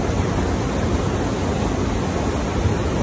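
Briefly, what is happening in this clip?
Steady, unbroken rushing of fast-flowing stream water.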